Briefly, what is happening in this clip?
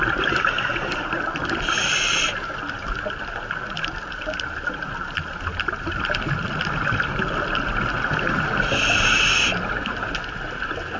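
Underwater sound of a scuba diver breathing through a regulator: a steady watery hiss.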